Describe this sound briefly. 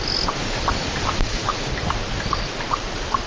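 Night chorus at an African waterhole: scattered short chirping calls of frogs and insects over a steady hiss, with two sharp clicks.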